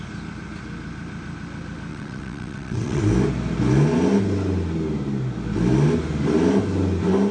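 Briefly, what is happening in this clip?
2016 Toyota Hilux turbodiesel running through an aftermarket turbo-back exhaust.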